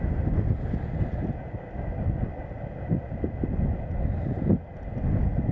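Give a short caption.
Long train rolling along a broad-gauge line at a distance, a steady low rumble mixed with wind buffeting the microphone.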